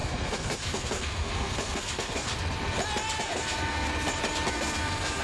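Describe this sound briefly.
Film soundtrack.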